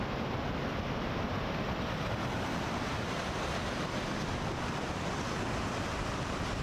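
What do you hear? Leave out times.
Strong wind buffeting the camera microphone over breaking ocean surf: a loud, steady rushing noise.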